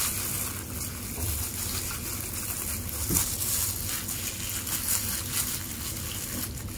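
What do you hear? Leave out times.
Plastic-gloved hand rustling and crinkling against paper wrapping while tearing fried chicken and mixing rice with sambal matah, with scattered soft crunches and scrapes.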